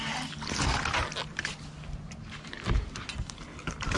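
Handling sounds of a small bass being landed into a bass boat: dull thumps about half a second in and again about two and a half seconds in, with scattered clicks and rustling, then a short scuffling burst near the end as the fish is gripped. A faint steady hum runs underneath.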